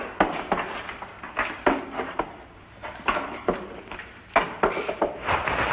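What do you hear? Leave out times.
A prisoner being beaten in a torture scene.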